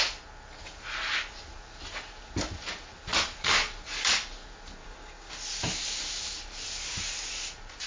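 Plywood circular saw guide being handled on a cutting mat: short scraping slides, then a quick cluster of sharp knocks as it is set down and shifted. A softer knock and a longer sliding scrape come near the end.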